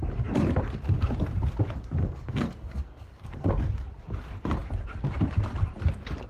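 Shuffling footsteps and scattered knocks on a concrete floor, uneven in rhythm, the loudest about three and a half seconds in, with others about a half and two and a half seconds in.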